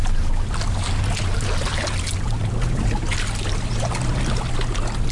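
Lake water lapping and splashing against the hull of a fishing boat, with a low steady hum underneath and a few light ticks.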